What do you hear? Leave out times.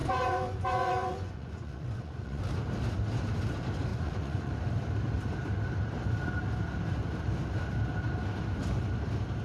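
Diesel locomotive running along the line with a steady low rumble, sounding its multi-tone horn.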